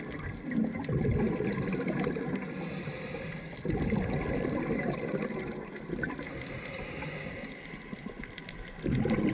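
Scuba breathing through a regulator, heard underwater: three bubbling exhalations a few seconds apart, with a softer hiss of inhaling between them.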